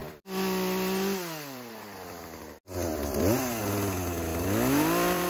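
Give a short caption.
Poulan Pro 18-inch two-stroke chainsaw cutting wood, its engine pitch rising and falling over and over as it revs and bogs under load.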